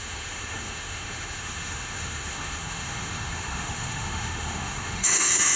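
A low steady rumble, then about five seconds in an abrupt change to a faucet running into a utility sink: a loud, steady hiss of water.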